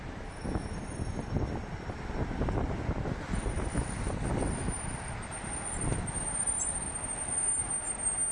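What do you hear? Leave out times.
City road traffic: cars, buses and trucks passing in a continuous rumble that swells and ebbs.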